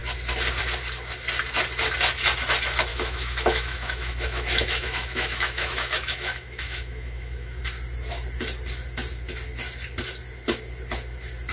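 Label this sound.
shaving brush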